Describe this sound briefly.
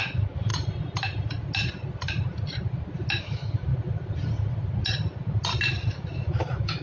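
Spoon clinking and scraping against a glass mixing bowl and a metal tin as thick batter is scraped out.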